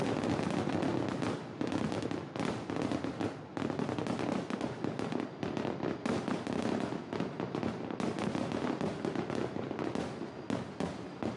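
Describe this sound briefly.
Aerial fireworks shells bursting in rapid succession.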